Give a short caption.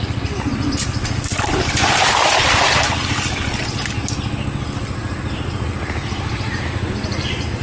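Water splashing in a pond.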